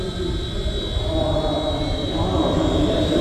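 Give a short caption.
Eachine E129 micro RC helicopter's electric motor and rotors whining steadily at a high pitch.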